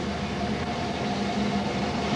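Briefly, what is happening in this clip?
Steam train sound: a steady rumble and hiss that grows slowly louder, with a faint steady tone running through it.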